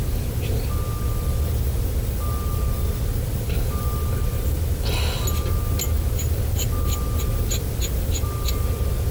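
2004 Jaguar S-Type's warning chime, one tone repeating about every second and a half, sounding because the ignition is left on. About five seconds in there is a short scrape, and a few light clicks of parts being handled follow it.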